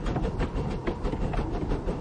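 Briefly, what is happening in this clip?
The 15-inch gauge steam locomotive River Mite running along the line, a rapid, even run of beats over a low steady rumble.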